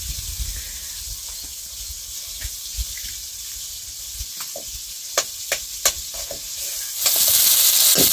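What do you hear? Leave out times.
Chopped tomatoes frying in oil in a metal pan.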